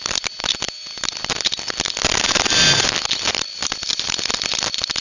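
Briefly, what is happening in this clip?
Irregular clicks and clatter of hand tools and metal parts being handled.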